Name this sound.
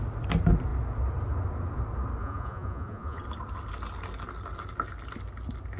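water pouring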